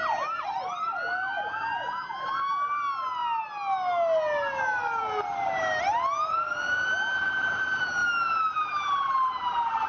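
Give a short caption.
Several police car sirens wailing at once, their pitches sweeping up and down and overlapping.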